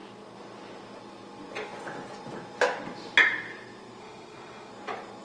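Clinks and knocks of a glass storage jar and its lid being handled: a few sharp knocks, the loudest about three seconds in with a brief ring.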